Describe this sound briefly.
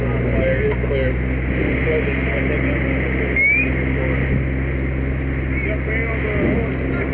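Fire engine's diesel engine running steadily, a low even drone.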